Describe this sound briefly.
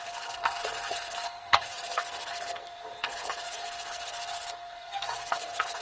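Hand sanding.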